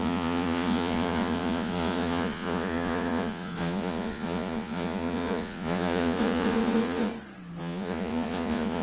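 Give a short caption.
A built 6.7 L Cummins diesel in a pickup, held at high revs through a long burnout in 4th gear, heard from inside the cab. The engine note stays high and steady but sags and recovers several times as the spinning rear tyres catch and slip, with a thin high whine riding on top.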